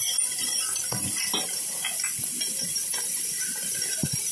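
Metal spatula scraping and clicking against an iron kadai as chopped onions are stirred in oil: a handful of light, irregular clicks over a faint steady hiss of the frying.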